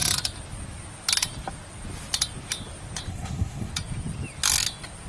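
Ratchet wrench clicking in short bursts on each back-swing, about five bursts, as it snugs the set screws of a steel cap on a support pipe; the screws are drawing up firm.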